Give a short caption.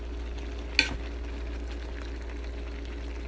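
A spoon stirring a pot of spicy seafood noodle soup, clinking and knocking against the pot at irregular intervals.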